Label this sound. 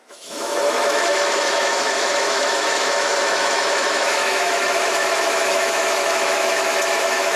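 lathe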